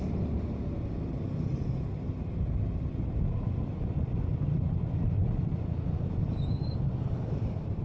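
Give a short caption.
Motorcycle engine running under way, its pitch rising and falling with the throttle, over steady road and wind rumble.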